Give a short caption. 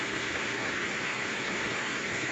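Waterfall spilling over rock into a shallow pool: a steady, unbroken rush of falling water.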